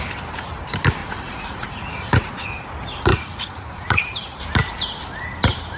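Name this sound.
basketball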